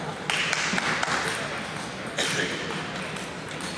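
Celluloid-style table tennis balls clicking off paddles and tables, a few sharp ticks, against the steady noise of a large sports hall with several tables in play.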